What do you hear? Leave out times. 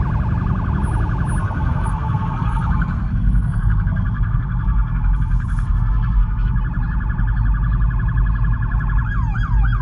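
Burnouts: engines held at high revs with tyres spinning on pavement.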